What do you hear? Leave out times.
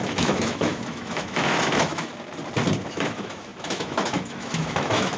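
Garbage truck's packer blade crushing old wooden wardrobe panels in the hopper: a continuous run of cracking, splintering, knocking and scraping wood, with a low steady hum that comes and goes underneath.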